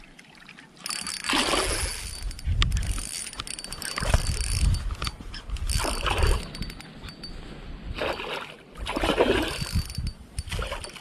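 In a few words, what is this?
water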